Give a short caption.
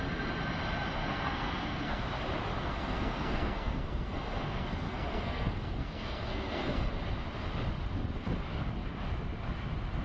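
Four General Electric CF6-80C2 turbofans of a Boeing 747-400 at approach power, passing low overhead: a loud, steady jet roar with deep rumble.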